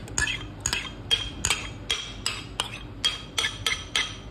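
A spoon tapping and clinking against the glass blender jug as yogurt is scraped off it, about three light clinks a second, stopping shortly before the end.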